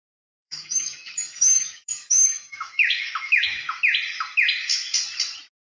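Small birds chirping: short high chirps, then a run of about five falling notes about half a second apart, followed by more chirps.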